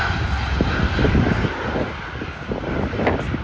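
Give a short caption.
Jet airliner's engines during a departure from the runway.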